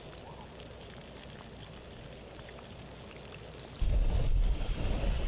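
Battered chicken frying in a pan of hot oil, first fry: a steady crackling sizzle with many small pops. About three and a half seconds in, a much louder low rumble comes in over it.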